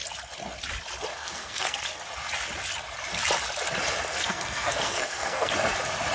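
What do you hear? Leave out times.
Footsteps splashing and wading through shallow, muddy floodwater on a dirt path: irregular splashes over a steady hiss of water.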